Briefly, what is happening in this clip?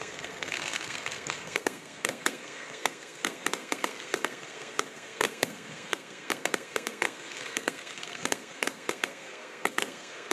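Aerial fireworks shells bursting in rapid, irregular succession.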